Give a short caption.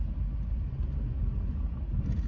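Car road noise heard from inside a moving car: a steady low rumble from the engine and tyres, with a few brief knocks.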